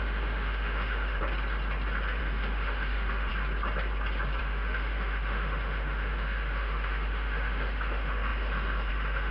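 Steady hiss with a constant low hum from a night-time security camera's microphone, with no distinct sound events standing out.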